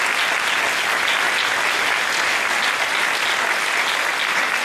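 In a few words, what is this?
applause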